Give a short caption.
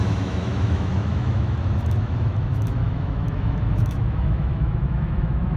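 Airbus Beluga transport jet climbing out on take-off, its twin jet engines building from a distant rumble to a loud pass overhead with a whine that falls in pitch.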